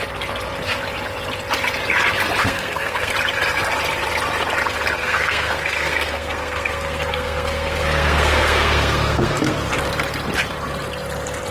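Liquid fertilizer, fermented rabbit urine, poured in a steady stream from a plastic tub into a fish pond, splashing into the water. The pour grows louder about eight seconds in, with a couple of sharp knocks, one about two seconds in and one about nine seconds in.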